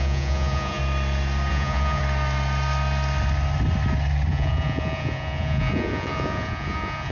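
John Deere 24A skid steer's engine running steadily. About halfway through, its note shifts and irregular crackling and rattling sets in over it.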